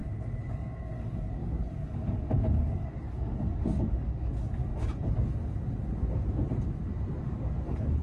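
Running noise of an N700S Shinkansen heard inside the passenger cabin: a steady low rumble with a faint whine that fades out about two and a half seconds in. A few knocks from the wheels on the track come through, the loudest about two and a half seconds in.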